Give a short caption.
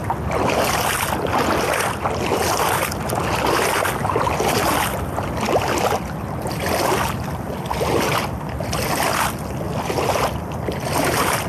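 Rubber boots splashing and sloshing through shallow muddy water.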